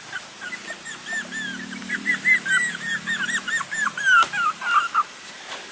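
Puppies whimpering: a quick run of short, high, rise-and-fall whines, about four or five a second, stopping a little after five seconds. A single sharp click comes a little past four seconds in.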